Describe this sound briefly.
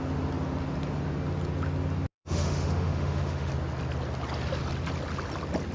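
Water moving around a wading angler.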